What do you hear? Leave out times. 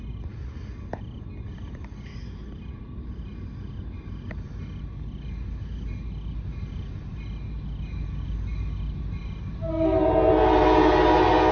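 Low rumble of an approaching EMD MP15AC diesel locomotive.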